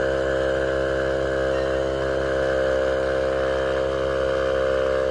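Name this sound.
tyre inflator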